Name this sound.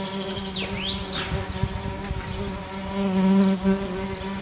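buzz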